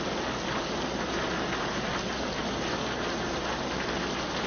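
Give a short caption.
Heavy rain falling steadily on a flooded street and an awning, with runoff pouring off the awning's edge.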